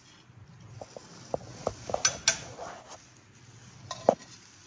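Metal serving spoon and steel ladle clinking and scraping against a stainless pot and a cast iron Dutch oven as rice and soup are dished out: a few scattered clinks, a quick cluster in the middle, and one sharper knock near the end.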